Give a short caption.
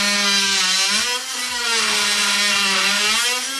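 Ryobi P343B 18V brushed cordless oscillating multi-tool starting up and cutting into a wooden post with a steady buzzing hum.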